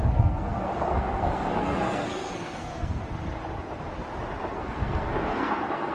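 InterCity HST (High Speed Train) passing: diesel power car engine noise and the rush of coaches running over the track, with a faint high whistle that falls in pitch about two and a half seconds in.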